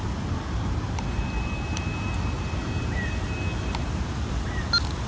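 A Kenwood TH-D74 handheld radio gives one steady high-pitched beep lasting nearly three seconds, with faint clicks of its keys. It sounds over a low outdoor rumble. The beep is typical of the random beeping the owner reports as part of the radio's fault.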